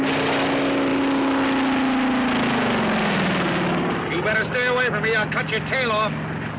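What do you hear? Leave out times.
Propeller airplane engines droning during stunt flying.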